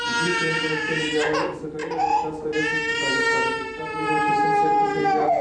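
Baby crying: a long wail, a short cry, then a second long wail that falls in pitch as it ends.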